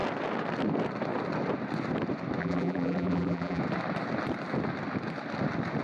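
Dense, continuous crackle of many distant fireworks and firecrackers going off at once across a city: countless overlapping pops, with no single bang standing out.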